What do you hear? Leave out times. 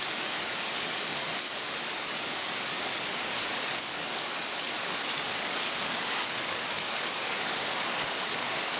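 Heavy rain pouring down in a steady, dense hiss, drumming on the surface of a swimming pool and on the surrounding jungle trees.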